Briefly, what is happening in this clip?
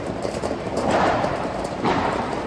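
Padel ball struck by solid paddles and bouncing on the court during a serve and rally.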